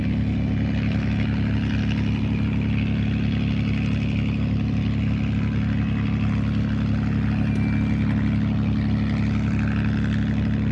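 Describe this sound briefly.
Vintage piston aircraft engine running steadily at idle on the ground: an even, low drone that holds without revving.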